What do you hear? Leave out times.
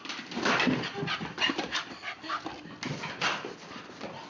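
A dog panting hard while playing with a ball, with irregular knocks and scuffs of the ball and paws on the floor.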